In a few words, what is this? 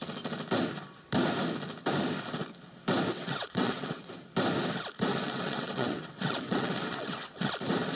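bangs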